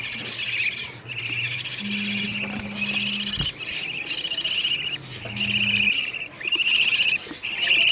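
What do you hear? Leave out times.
Budgerigar chicks in the nest box calling over and over to beg for food.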